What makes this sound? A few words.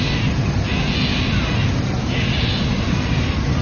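animal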